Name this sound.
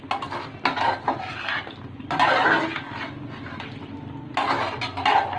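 spoon stirring pot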